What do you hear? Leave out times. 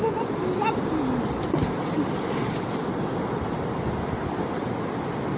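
Muddy floodwater rushing steadily down a wadi in flash flood.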